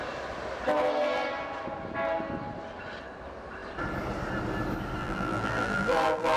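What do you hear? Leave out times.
Train horns blowing multi-note chords in several short blasts.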